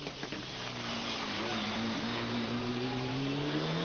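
Ford Escort RS Cosworth rally car's turbocharged four-cylinder engine accelerating, its pitch rising steadily from about a second in.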